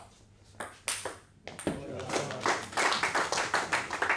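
A table tennis ball struck a few times, then spectators applauding from about two seconds in as the rally ends.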